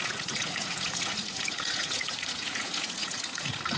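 Water sloshing and trickling in a metal basin as hands rub and rinse tomatoes and peeled onions, with small splashes and ticks of vegetables knocking.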